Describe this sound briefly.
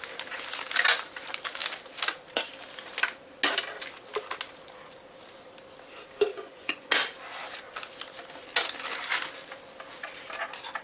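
Hard plastic Doraemon popcorn bucket being handled and turned over by hand: scattered clicks, taps and light knocks of plastic with soft handling rustle between them, over a faint steady hum.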